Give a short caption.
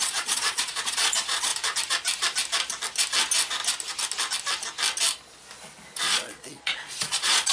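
Deer tibia bone rubbed hard back and forth along a rattan bow stave, burnishing it to crush and smooth the fibres.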